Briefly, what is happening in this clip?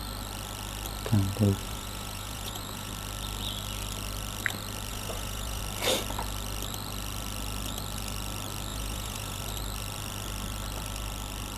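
Steady low electrical hum and background noise from the recording setup.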